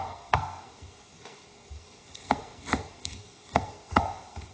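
Kitchen knife chopping broccoli florets into small pieces on a cutting board: sharp knocks of the blade on the board, about two a second, some louder than others.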